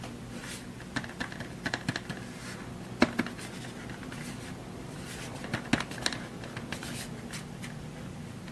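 Fingertips tapping and drumming on the underside panel of an MSI GS73VR Stealth Pro laptop: a scatter of faint light taps and clicks, with the sharpest a little under three seconds in and again about five and a half seconds in. The panel rattles only when drummed on like this, not in normal use.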